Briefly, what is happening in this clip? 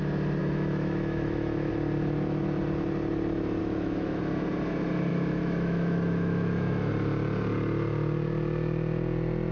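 Yamaha YZF-R3's parallel-twin engine through an Akrapovic full-system exhaust, heard from the rider's seat while riding.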